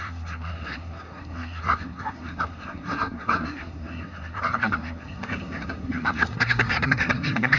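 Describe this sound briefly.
Domestic ducks quacking and calling over and over, many short calls overlapping, with a low steady hum underneath.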